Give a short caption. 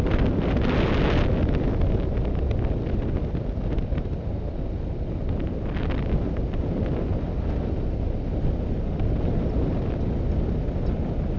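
BMW RT touring motorcycle riding along a gravel road, its engine running steadily under wind noise on the microphone.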